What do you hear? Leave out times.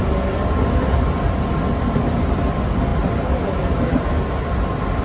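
Electric commuter train running on the rails, heard from inside the driver's cab: a steady low rumble of wheels and running gear with a faint steady whine above it.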